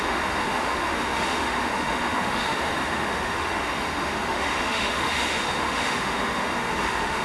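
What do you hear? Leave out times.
Class 67 diesel-electric locomotive running slowly into the station hauling its coaches, its engine making a steady hum, while the wheels squeal intermittently on the curved pointwork, in short high squeals several times.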